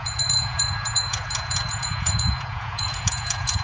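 High, bright metal chimes tinkling in quick, irregular runs, with low wind rumble on the microphone underneath.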